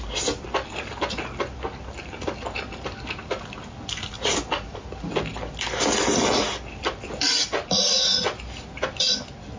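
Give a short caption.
Close-miked eating sounds: chopsticks clicking and scraping on a metal tray, wet chewing and slurping of enoki mushrooms in sauce.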